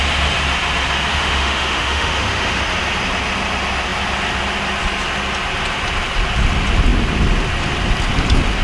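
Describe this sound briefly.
Ford Police Interceptor Utility's engine idling with a steady low hum.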